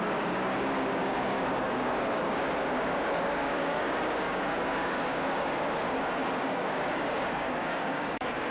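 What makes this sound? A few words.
racing motorcycle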